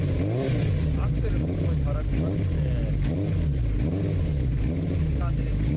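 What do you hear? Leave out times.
Kawasaki Zephyr 750's air-cooled inline-four running through an aftermarket Kamikaze exhaust and being revved over and over.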